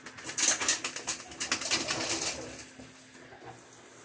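A wet dog moving about under a running shower: a burst of splashing and spattering water for about two seconds, then quieter.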